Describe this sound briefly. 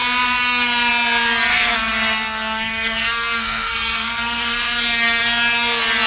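Small Cox model-airplane engine on a control-line stunt plane, running steadily at a high buzzing pitch.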